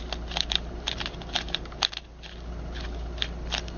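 Plastic clicks of a Valk 3 3x3 speedcube being turned by hand, layer after layer, in quick irregular succession with a short pause about two seconds in. The cube is freshly lubed and tensioned by the shop.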